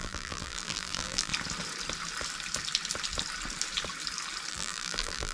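A thin trickle of water running over a mossy rock ledge at a nearly dry waterfall: a light, steady hiss flecked with many tiny splashes.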